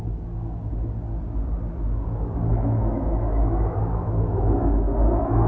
Metabolic Studio Sonic Division Archives:
Ambient Highway 395 traffic sounds as heard through cattle guard grate next to roadway. Recorded on H4N with shure VP64 microphone inside cattle guard piping structure
CAL Fire Southern Region, California, United States, August 2014